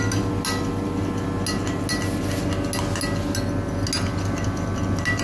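A long-handled metal spoon stirs cocoa powder into hot water in a small glass measuring jug. It clinks against the glass at irregular intervals, roughly one or two clinks a second.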